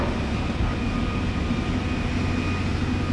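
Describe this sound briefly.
John Deere 350D LC excavator's diesel engine running steadily under hydraulic load, with a steady high whine over its drone.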